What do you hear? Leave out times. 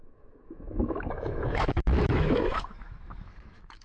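Ocean water sloshing and gurgling against a camera held at the waterline in shorebreak surf.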